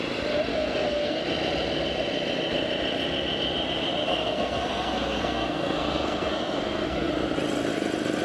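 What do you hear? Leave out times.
RC scale crawler's motor and drivetrain running steadily as the truck crawls up a steep dirt pile, with a faint whine held through it.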